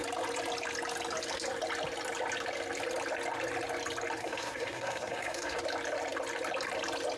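Water flowing, trickling and splashing in a Blue Bowl gold concentrator, fed by a small submersible pump that hums steadily underneath.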